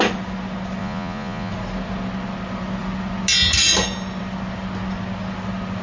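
Metal clinks from a gas stove's burner caps and pan-support grates being moved during cleaning: a light click near the start and two sharp clatters about halfway through, over a faint steady hum.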